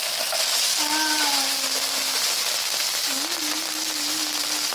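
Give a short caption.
Beef slices, potato and green onion sizzling steadily in oil on a round nonstick grill pan.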